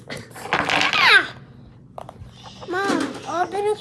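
A young child's high-pitched wordless vocalising, twice: about a second in and again near the end. In the quiet gap between there are a few faint clicks of wooden toy blocks being handled.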